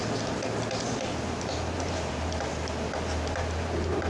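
Irregular light clicks and taps of a stylus on a tablet while writing by hand, with a low hum coming in about one and a half seconds in.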